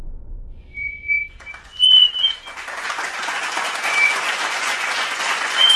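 A low rumble dies away, then an audience breaks into applause about one and a half seconds in, swelling into steady clapping with several short, sharp whistles from the crowd.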